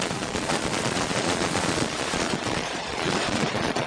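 Dense crackling and popping from a faulty audio recording: a rapid, unbroken run of sharp clicks that drowns out other sound.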